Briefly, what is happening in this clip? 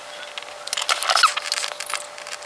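Small metallic clicks and scrapes from handling a brass double euro lock cylinder and its cam.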